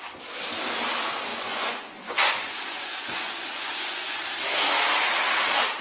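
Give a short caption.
Notched trowel scraping and combing tile adhesive across a concrete floor, in a series of long and short swishing strokes.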